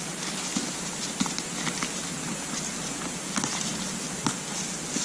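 Military surplus gear pouches being handled on a canvas ground cloth: soft rustling and light ticks, with two sharp clicks a little under a second apart just past the middle.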